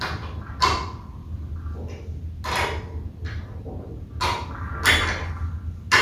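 Scattered sharp clicks and taps, about seven at irregular intervals, as a small bolt is snugged up through a slotted wooden block clamped around a steel pipe. A low steady hum sits underneath.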